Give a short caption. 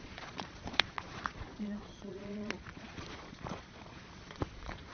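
Footsteps and rustling through dry grass and undergrowth, with irregular small clicks and snaps of twigs and brush.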